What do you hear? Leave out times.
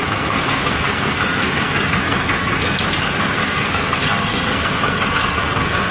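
Otokar M-2000 minibus's air-cooled Deutz F4L912 four-cylinder diesel running with a steady, noisy drone, heard from inside the passenger cabin.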